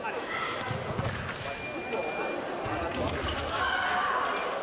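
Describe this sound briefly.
Sabre fencing exchange: footwork thuds on the piste and sharp clicks of blade contact.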